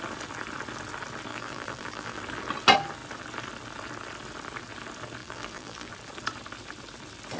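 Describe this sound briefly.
Doenjang-gochujang stew bubbling at the boil in a clay pot, stirred now and then with a utensil.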